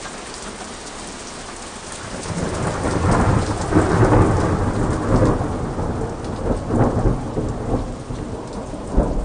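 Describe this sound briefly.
Steady rain.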